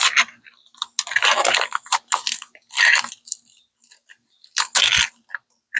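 Paper toy wrapper crumpled and crinkling in the hands in several irregular bursts, the loudest crackle about five seconds in, with a soft thump under it.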